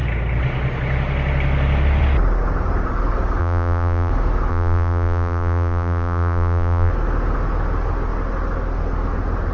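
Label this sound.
UTV engine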